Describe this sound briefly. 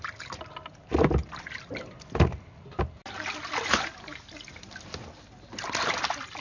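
Water splashing and sloshing as leafy greens are washed by hand in a steel bowl of water, in three loud spells early on and a few shorter ones later, with sharp knocks and clicks in between.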